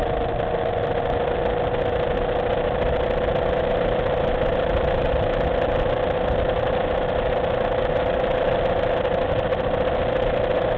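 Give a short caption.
Motorcycle engine running at a steady cruise with a constant engine note, heard from on board the moving bike with wind and road noise rushing underneath.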